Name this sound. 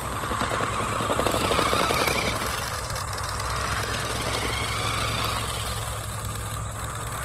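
RC truck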